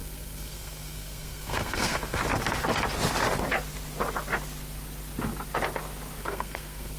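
Rustling and light clicks from things being handled on a workbench, in a dense spell about one and a half seconds in and scattered ones after, over a faint low steady hum.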